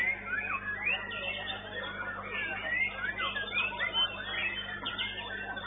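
White-rumped shamas (murai batu) singing together: a dense, overlapping stream of quick whistled phrases and rising and falling glides. It is heard through a CCTV microphone, thin and cut off at the top, with a steady low electrical hum beneath.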